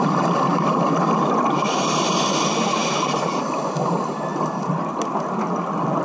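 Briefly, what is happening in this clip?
Scuba diver breathing through a regulator underwater.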